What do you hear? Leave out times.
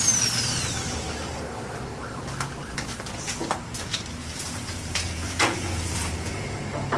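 Cordless drill/driver backing out wood screws.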